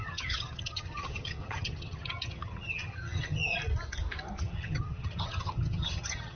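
A Pomeranian eating rice off a cloth mat: faint, irregular chewing and snapping of teeth, louder from about halfway through.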